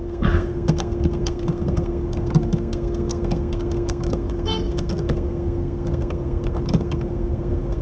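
Typing on a computer keyboard: a run of irregular key clicks as shell commands are entered, over a steady low hum.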